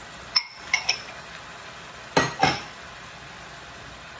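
A glass bowl clinks sharply against a stainless steel pan five times, three near the start and two about halfway, as onions and bean sprouts are tipped into the pan. Under the clinks runs a steady low sizzle of the vegetables cooking.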